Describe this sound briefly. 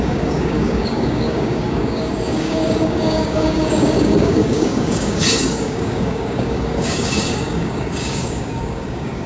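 A train rolling past.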